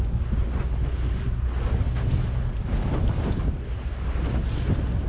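Wind buffeting the microphone and water rushing and slapping against the hull of a small aluminium boat under way on a choppy sea, with its motor running low underneath.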